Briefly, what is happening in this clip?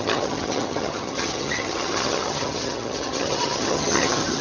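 Heavy demolition machinery at work.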